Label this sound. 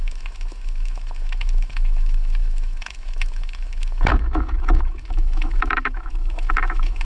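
speargun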